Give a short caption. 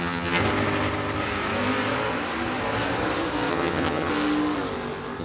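Drag-racing car engine at full throttle accelerating down the strip, its pitch climbing and dropping back a few times.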